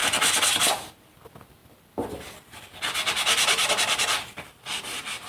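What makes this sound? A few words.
scraping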